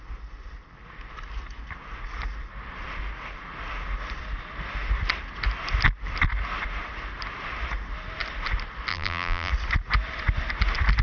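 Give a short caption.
Skis hissing and scraping over snow, with wind buffeting the skier-worn camera's microphone. It grows steadily louder as the skier picks up speed, with scattered sharp scrapes.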